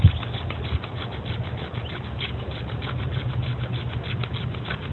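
Knife blade scraped rapidly down a magnesium fire-starter block over a tinder bundle: a faint, quick run of dry scratches, many to the second, with a soft knock near the start.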